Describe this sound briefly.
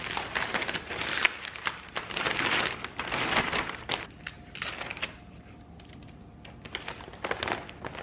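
Plastic packaging crinkling and rustling as hands handle a bubble-wrapped bundle and a plastic mailer bag, peeling its seal strip and folding it shut. The crinkling comes in irregular bursts.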